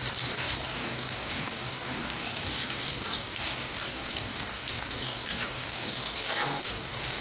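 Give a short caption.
Battered chicken feet deep-frying in a pot of oil: a steady crackling sizzle with occasional clicks of metal tongs.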